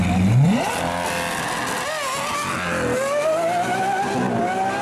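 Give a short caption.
Lamborghini Aventador SVJ's 6.5-litre V12 through a straight-piped DTX exhaust, running steadily at low revs.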